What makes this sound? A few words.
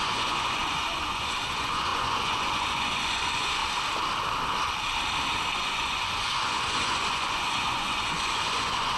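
ocean waves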